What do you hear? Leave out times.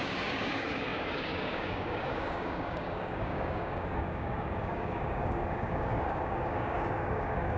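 Airbus A350 airliner's Rolls-Royce Trent XWB turbofans on landing approach.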